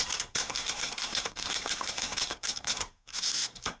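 Rapid typing, about seven sharp key clicks a second, then a short rasping slide and a final click near the end.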